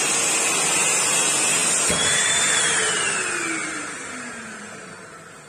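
1000-watt corded handheld vacuum cleaner running. After a click about one and a half seconds in, its motor whine falls in pitch and fades as the motor winds down. A short click near the end.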